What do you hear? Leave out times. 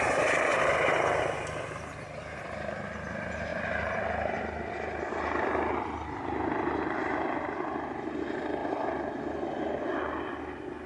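Bell 429 twin-turboshaft helicopter flying in on its landing approach.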